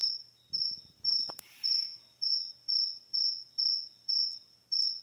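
Cricket chirping steadily: a short, high chirp repeated evenly about twice a second. A faint click sounds about one and a half seconds in.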